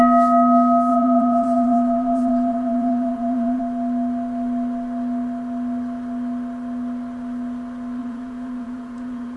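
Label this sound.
singing bowl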